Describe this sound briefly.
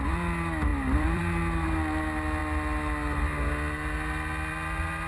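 1999 Yamaha R6's inline-four engine running hard on a race track.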